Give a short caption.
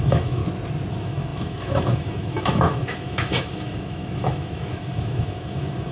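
A utensil clinking, knocking and scraping against a metal cooking pot during stirring, in irregular strokes, a few louder knocks among them. A steady low hum runs underneath.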